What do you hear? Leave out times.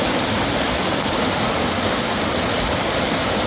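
Fast mountain river rushing over rocks and rapids: a loud, steady wash of white water.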